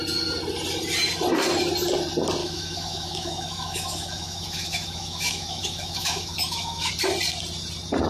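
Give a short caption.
Caterpillar D9 crawler bulldozer working: its diesel engine runs steadily under the repeated clanking of the steel tracks and the crunch and clatter of broken concrete rubble.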